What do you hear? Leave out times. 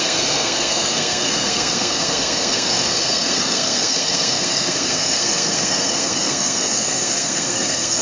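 Corporate jet's auxiliary power unit, a small gas turbine, spooling up on start.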